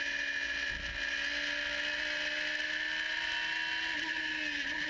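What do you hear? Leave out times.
Radical race car's engine at high revs from onboard, its note rising and falling with the throttle and stepping at gear changes.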